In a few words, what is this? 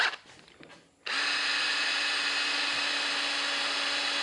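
cordless drill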